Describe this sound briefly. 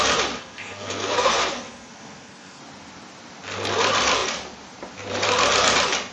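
Electric domestic sewing machine stitching a flower appliqué onto fabric in short runs.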